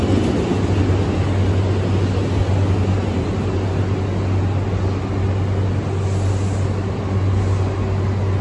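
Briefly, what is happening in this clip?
A Narita Express electric train (JR East E259 series) pulling out of the platform: steady running noise from its wheels and motors with a strong low hum. It starts and cuts off abruptly.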